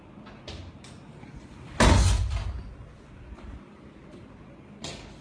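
A single loud bang about two seconds in that echoes off the surrounding buildings for about a second, with a few fainter knocks before it and a softer crack and rustle near the end.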